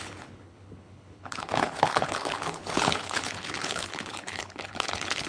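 Clear plastic bag crinkling as it is handled: a short rustle at the start, then continuous crinkling from about one and a half seconds in as the bag is picked up and held.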